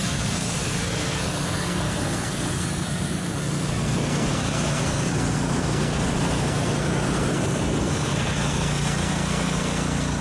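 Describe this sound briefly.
Pressure washer running steadily, its pump motor humming under the hiss of the high-pressure water jet spraying onto a truck's body panels and wheel well.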